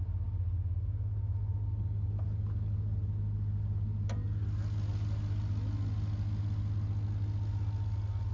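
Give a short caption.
Jeep Trackhawk's supercharged 6.2-litre Hemi V8 idling steadily.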